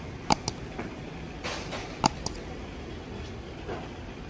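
Steady low rumble of vehicle running noise, with a few sharp clicks: two loud ones about half a second and a little over two seconds in.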